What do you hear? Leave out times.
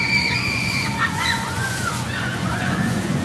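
Suspended looping roller coaster train running along its steel track with a steady rumble.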